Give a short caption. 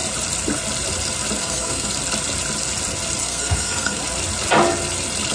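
Kitchen faucet running steadily into the sink, with a few knocks and clinks of things being washed.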